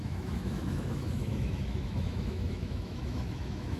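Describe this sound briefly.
Intermodal freight train cars rolling past at close range.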